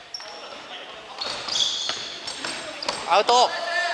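Futsal being played on a wooden gym floor: sneakers squeak in short high chirps, and the ball is kicked and bounces with sharp knocks. A player's short shout near the end is the loudest sound.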